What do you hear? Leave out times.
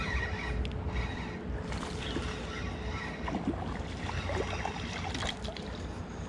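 Spinning reel being cranked to bring in a small smallmouth bass on the line, its gears whirring.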